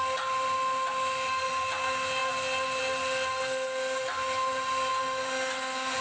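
CNC router spindle running with a steady high whine while its bit carves relief into a wooden door panel, with faint irregular clicks from the cutting.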